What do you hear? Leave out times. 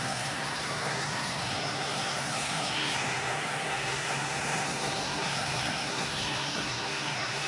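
Jodel D112's single-engine propeller drive, a Continental A65 flat-four, running steadily at cruise power, heard from inside the small cockpit as a loud, constant drone.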